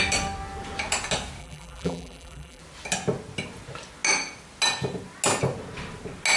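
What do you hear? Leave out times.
Metal spoon clinking and scraping against a glass dish while boiled small potatoes are tossed with oil and seasoning: about a dozen sharp clinks at uneven intervals.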